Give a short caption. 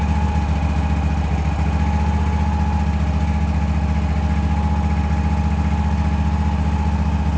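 Tractor engine running steadily just after starting.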